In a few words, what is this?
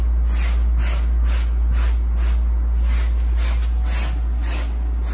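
scrub brush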